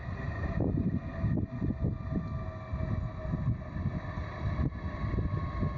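AgustaWestland AW139 twin-turboshaft helicopter during engine shutdown, its main rotor still turning: a turbine whine made of several steady high tones over an uneven low rumble.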